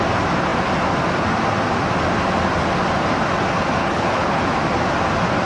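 Steady rushing roar of a tanker aircraft in flight, airflow and engine noise heard from inside the plane, even in level throughout.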